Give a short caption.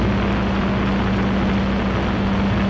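Spitfire's V12 piston engine running steadily in flight, heard from inside the cockpit: a loud, even drone with a strong low hum over a dense rushing noise.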